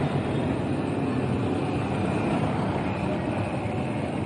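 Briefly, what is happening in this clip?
Wind rumbling on a handlebar camera's microphone while cycling through city street traffic, with the noise of the road and nearby cars.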